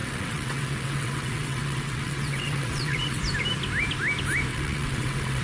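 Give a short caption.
Open grassland ambience.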